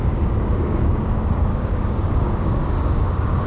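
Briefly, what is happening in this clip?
Steady outdoor background rumble, heaviest at the low end, with no distinct events.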